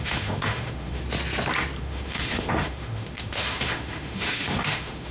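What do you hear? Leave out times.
Paper sounds at a desk: a few sharp taps and clicks.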